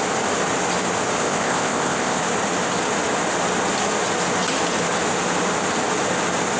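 Steady whirring hum and hiss of a stopped electric train's air-conditioning and auxiliary machinery running at the platform, with one sharp click a little past the middle.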